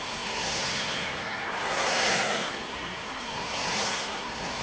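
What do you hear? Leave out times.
Cars driving past on a wet road, their tyres hissing on the wet pavement, the noise swelling as each one goes by.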